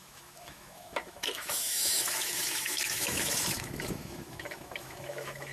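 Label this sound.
water tap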